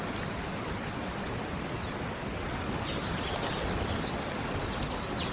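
Steady rush of stream water flowing over and around low stepping stones, with a few faint short high chirps over it from about halfway through.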